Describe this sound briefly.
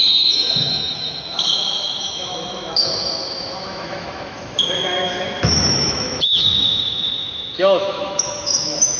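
A basketball bouncing on a hardwood gym floor, with sneakers squeaking in short high squeaks as players run. The sound echoes in a large hall.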